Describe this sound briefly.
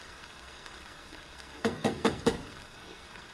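Pan of cabbage, carrot, sweet pepper and saltfish sizzling steadily as it cooks down.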